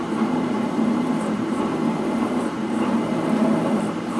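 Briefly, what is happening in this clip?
Drill press running steadily while a center drill cuts a centre hole into a metal block.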